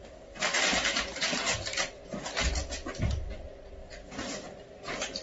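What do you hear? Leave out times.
Cat moving through a fabric play tunnel.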